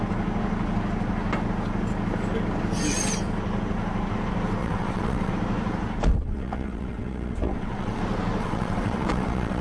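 Semi truck's engine droning steadily inside the cab as it drives on a wet highway. A brief hiss comes about two and a half seconds in, a sharp knock about five and a half seconds in, and a few lighter clicks.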